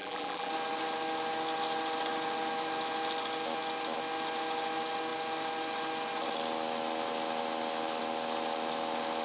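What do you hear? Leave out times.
Light helicopter in cruise flight, heard from the cabin.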